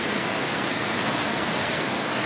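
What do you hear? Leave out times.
Fast, silt-laden river rushing over rocks and gravel bars: a steady, even rush of flowing water.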